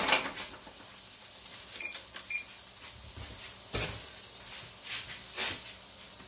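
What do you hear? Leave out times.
Metal sheet pan set down on a glass-top stove with a sharp clatter that rings briefly. A few lighter knocks follow.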